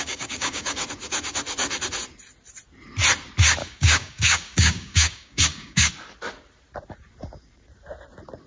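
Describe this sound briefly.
Fingers rubbing fine sawdust into the chipped seam around a wood inlay so the gap blends in: a rapid, steady scratchy rubbing on the board.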